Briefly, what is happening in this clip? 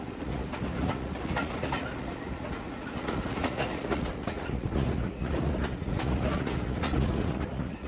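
Railway carriage running at speed, heard at an open window: wheels clattering over the rail joints with wind rush.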